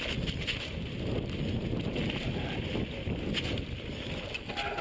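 Mountain bike descending a wet gravel trail at speed: tyres rumbling over stones and the bike rattling, with wind buffeting the camera's microphone.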